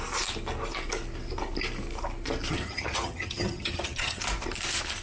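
A person chewing a mouthful of sub sandwich: a run of small, irregular mouth clicks.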